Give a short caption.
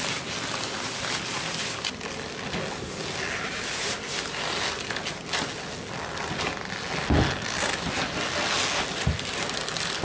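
Leather clothing being handled.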